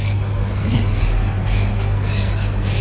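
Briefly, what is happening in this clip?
Scissors snipping paco fern fronds: a handful of sharp, irregularly spaced snips. Small birds chirp in brief high calls throughout, over a steady low hum.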